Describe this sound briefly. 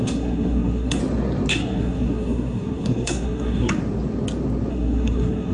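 Sparse sharp clicks and small wet squishes of a sauce-covered corn cob being handled close to the microphone, over a steady low hum.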